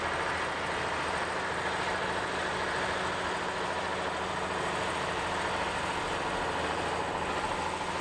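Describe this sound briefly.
A 550 hp Versatile DeltaTrack tractor's diesel engine drones steadily under load as it pulls a 12-bottom plow, with no change in pitch or loudness.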